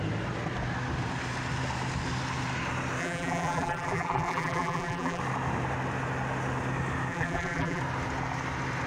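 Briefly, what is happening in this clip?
Ford pickup truck driving at highway speed on a wet road, heard from inside the cab: a steady engine drone under tyre and road noise.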